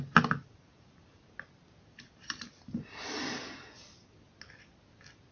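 Light clicks of small brass lock pins and the cylinder's brass plug being tipped out and set down in a pin tray, the loudest near the start and more scattered later. A soft breathy rush about two and a half seconds in.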